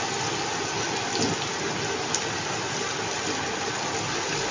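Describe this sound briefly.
Chopped shallots sizzling steadily in hot oil in a wok as they are stir-fried, with a few light spatula scrapes against the pan.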